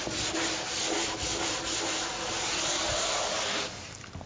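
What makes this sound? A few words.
chalkboard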